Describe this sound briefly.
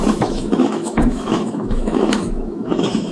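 Close-up chewing and crunching of Oreo Coca-Cola cookies, whose filling holds popping candy, with many irregular small clicks and crunches.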